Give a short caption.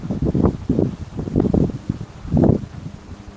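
A breeze buffeting the microphone in irregular low thumps.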